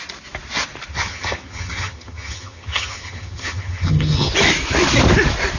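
A person moving about: light footsteps and scuffs, which get much louder and busier about three and a half seconds in.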